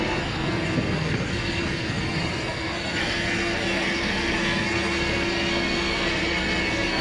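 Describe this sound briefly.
Steady drone of a fire engine's diesel engine and pump running, mixed with a rushing noise, as hoses are fed.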